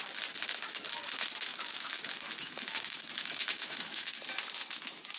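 Dense, irregular crackling of a rooster's feathers and skin burning off as the whole bird is singed over an open wood fire.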